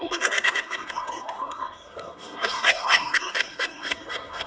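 High-pitched giggling laughter in two quick runs of short "ha" bursts, a brief one just after the start and a longer one from about the middle on, over a faint steady hum.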